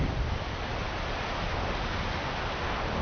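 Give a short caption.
Steady rush of a rocky mountain stream running over stones, with wind rumbling on the microphone.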